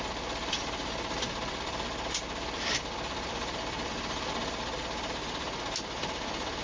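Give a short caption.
A vehicle's engine running steadily, heard from inside the cabin, with a scattering of short sharp clicks.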